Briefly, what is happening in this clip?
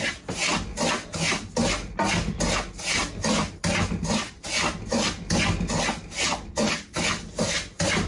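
Wooden spatula scraping and stirring semolina in ghee around a nonstick wok.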